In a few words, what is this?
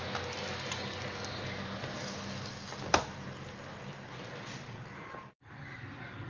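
sandwich press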